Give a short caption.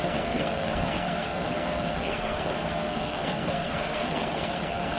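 Hand sanding and rubbing on a car's painted fender panel.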